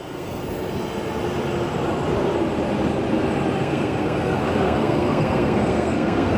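E7 series Shinkansen train pulling into the station past the listener. Its running noise rises over the first two or three seconds and then holds steady, with a hum of several steady low tones under the rush.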